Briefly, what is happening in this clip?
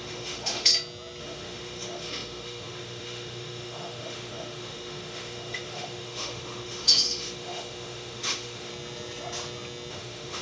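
Stick (arc) welding on steel window-grille bars: the welding machine hums steadily.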